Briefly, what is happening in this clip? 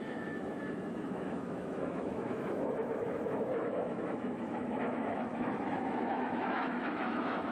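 An airplane flying over.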